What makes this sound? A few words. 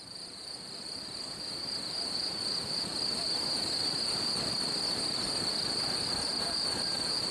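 cicada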